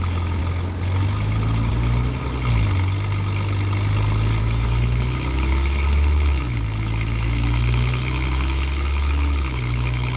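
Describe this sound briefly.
Engine and Armytrix full exhaust of a 2018 Audi S5 B9 (turbocharged V6) running under load on a chassis dyno. It runs steadily at low revs with a few short blips.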